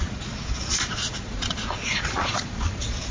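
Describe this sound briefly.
Pages of a book being turned by hand.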